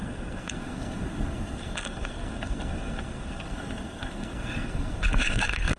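Beach stones clicking and knocking as they are dug out and moved: a few scattered clicks, then a burst of rapid clattering near the end that cuts off suddenly.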